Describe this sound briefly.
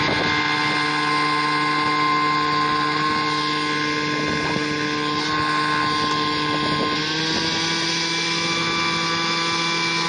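A motor running steadily with a constant hum.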